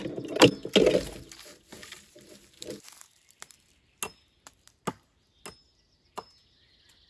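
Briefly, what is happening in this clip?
Hatchet chopping wood.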